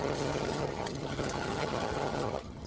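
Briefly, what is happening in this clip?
Jeep Wrangler engine running with a steady low drone, heard from inside the cabin.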